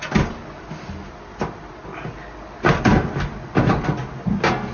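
Clicks and knocks as the front cover of a Toyotomi Laser 300 diesel heater is pried off, its clips snapping loose. The loudest are two snaps close together about three seconds in.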